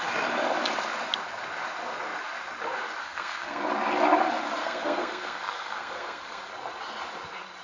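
Water and mud splashing and sloshing as rhinos charge through a shallow waterhole, loudest about three and a half seconds in, then dying down.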